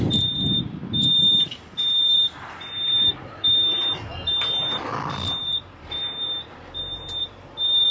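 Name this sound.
reversing alarm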